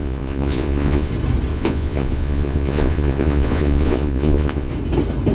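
White Pass & Yukon Route train rolling along the track: a steady low rumble of the moving cars, with the wheels clicking now and then over the rails.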